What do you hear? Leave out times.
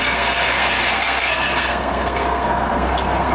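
Crushed-stone ballast pouring and rattling out of small narrow-gauge hopper wagons onto the track, with shovels scraping and clinking in the gravel.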